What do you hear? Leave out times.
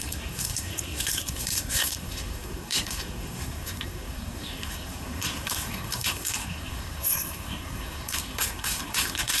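A drill press boring a hole through a hand-forged steel scissor blade clamped to a wooden block: scattered clicks and taps of handling first.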